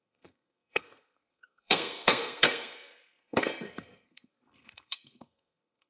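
Ball-peen hammer striking a steel pin punch to drive out the pin that holds the roller in an old boat-trailer winch. A few light taps come first, then four hard, ringing blows around the middle, and light metal clinks near the end.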